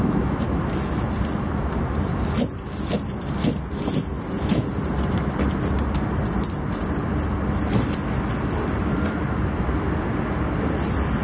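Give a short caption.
Steel tyre snow chain rattling and clinking as its links are handled and pulled around a truck's drive-axle tyre, in three spells of jingling with sharp clinks, over a steady low rumble.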